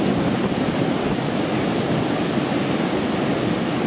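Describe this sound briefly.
Steady rush of the River Yeo in flood, churning and foaming over and below Limington Weir after heavy rain.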